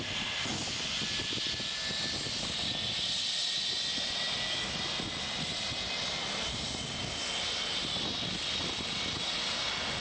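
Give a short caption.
Air ambulance helicopter running on the ground before takeoff: a steady turbine whine with rotor and engine rush.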